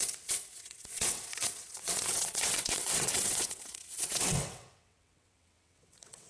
Cellotape Peeling Perc 01
Sound of peeling tape off roll
Cellotape, sticky, tape, adhesive